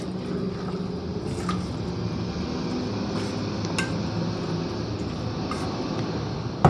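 Wet squishing of grated zucchini, carrot and potato bound with egg and flour, stirred with a spoon in a stainless steel bowl, with a few faint clicks. A low steady hum sits underneath.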